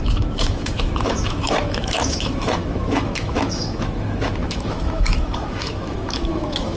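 Close-miked chewing and biting of food, a quick run of short crisp crunches: rice and chicken eaten by hand, along with a raw green pepper.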